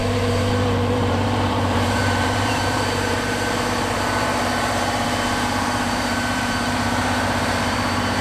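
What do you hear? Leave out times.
Tatra 8x8 trial truck's diesel engine working hard under load through deep mud and water.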